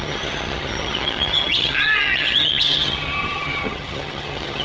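Bird calls: a quick run of chirps and whistles about two seconds in, then a few fainter whistles, over a steady hiss.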